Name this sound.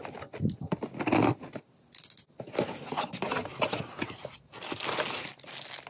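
packing tape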